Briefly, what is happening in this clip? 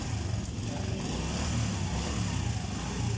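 A brand-new Honda CD 70's small single-cylinder four-stroke engine running steadily at idle, heard up close.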